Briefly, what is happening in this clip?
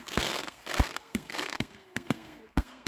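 Fireworks going off in quick succession: more than a dozen sharp bangs at uneven intervals as shells launch and burst, with short spells of hissing crackle between them.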